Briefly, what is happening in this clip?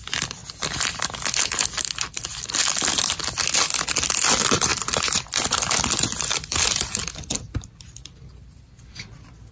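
Foil trading-card pack wrapper being torn open and crinkled by hand, a dense crackling rustle.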